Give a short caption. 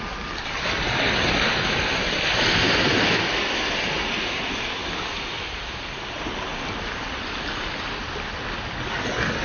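Small sea waves washing onto a sandy beach.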